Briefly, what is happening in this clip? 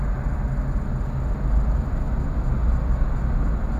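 Road and engine noise inside a moving car's cabin: a steady low rumble while driving in slow traffic.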